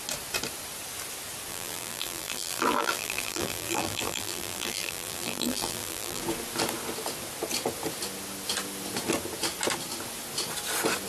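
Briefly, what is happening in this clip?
Plastic Lego bricks being pressed together and handled.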